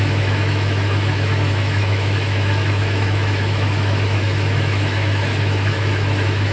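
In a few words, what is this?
drain pump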